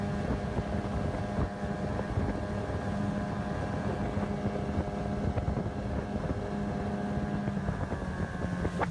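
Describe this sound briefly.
8 HP Yamaha two-stroke outboard running steadily at about half throttle, pushing a small skiff along.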